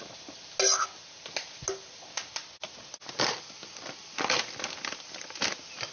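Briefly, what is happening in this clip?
Plastic storage bag crinkling and rustling as cooked potatoes are spooned into it and the bag is pressed shut, with scattered light clicks and knocks of a spoon and pot.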